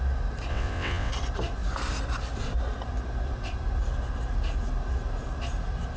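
Hands handling the small parts of an Innokin Ares 2 vape tank: light rubbing and scraping, with a sharp click about half a second in and a fainter click shortly after.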